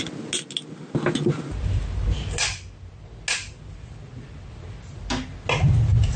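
About ten scattered sharp clicks and taps, the loudest about two and a half seconds in, from plastic pry picks working at the seam of an HTC One M9's aluminium body and tools being set down on a wooden table, with low handling rumble in the later part as the housing is being pried apart.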